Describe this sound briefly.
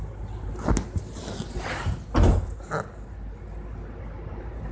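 Scattered short clicks and knocks over a low hum.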